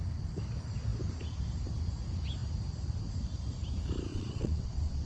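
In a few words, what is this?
wind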